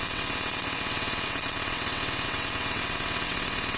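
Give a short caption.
Loud, steady static hiss that never changes, strongest in the high treble.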